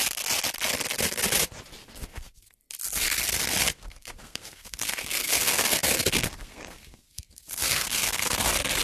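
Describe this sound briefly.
Hook-and-loop (Velcro) fastener, a blue hook strip on red loop fabric, peeled apart over and over close to the microphone.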